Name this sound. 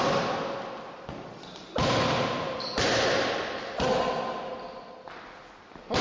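punching mitts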